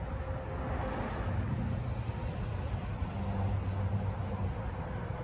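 Steady rumble of distant road traffic, with a faint steady whine over it.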